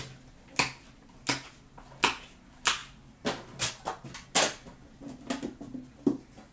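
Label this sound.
metal tin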